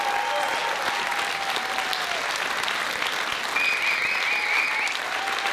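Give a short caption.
Theatre audience applauding steadily.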